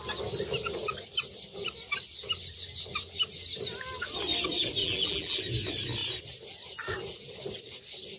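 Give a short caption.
A flock of young helmeted guinea fowl keets calling as they forage.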